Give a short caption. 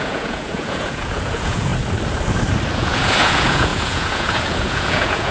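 Wind rushing over the camera microphone while sliding downhill on snow.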